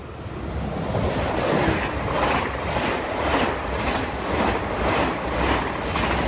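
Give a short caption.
High-speed TGV trains passing through a station at speed, two passes one after the other.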